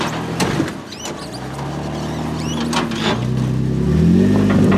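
Jeep Wrangler engine working at low speed as the Jeep crawls over rocks, revving up about four seconds in and holding the higher speed.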